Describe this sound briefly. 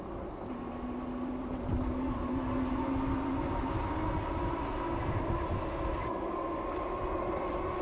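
City street traffic noise heard from a moving electric bike.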